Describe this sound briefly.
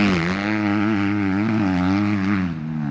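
Honda CRF four-stroke motocross bikes on the track, their engines revving hard and dropping off again and again, rising and falling in pitch as they accelerate out of corners and shift through the gears.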